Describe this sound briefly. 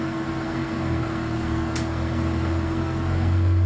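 Low electrical hum from the high-voltage AC test setup.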